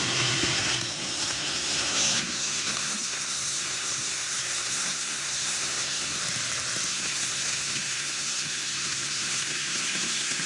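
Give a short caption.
N-gauge model electric trains running on TOMIX canted track: a steady rolling hiss of metal wheels on the rails with a faint motor hum.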